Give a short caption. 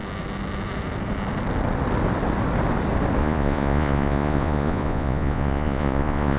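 Wind rushing over a camera mounted on a radio-control aerobatic model plane in flight, over the steady noise of its motor and spinning propeller.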